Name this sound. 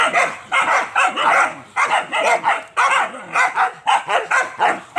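dog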